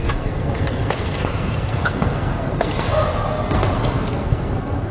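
Badminton rackets striking a shuttlecock during a rally: sharp cracks at an irregular pace, roughly one every half second to second, over the steady background noise of a sports hall.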